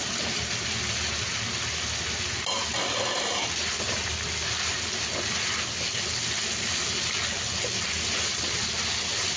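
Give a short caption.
Pork belly pieces sizzling in hot oil in a non-stick frying pan over high heat, a silicone spatula stirring and scraping them.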